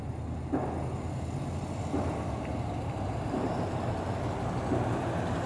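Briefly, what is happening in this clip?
Distant pile driving at a railroad bridge.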